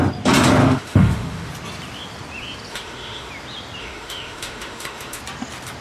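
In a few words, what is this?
ash drawer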